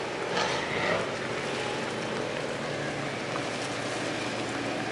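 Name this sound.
car engine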